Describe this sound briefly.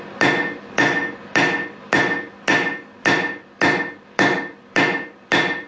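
Hand hammer forging a thin tombac (low-zinc brass) rod on an anvil to reduce its diameter for wire drawing.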